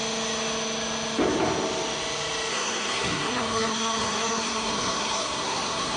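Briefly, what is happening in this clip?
Motor stator dismantling machine's hydraulic pump motor running with a steady electric hum. A few short metal knocks sound as a motor stator is handled and set onto the cutting die.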